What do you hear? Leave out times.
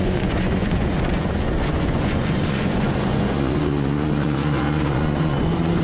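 Yamaha Bravo snowmobile's single-cylinder two-stroke engine running under way.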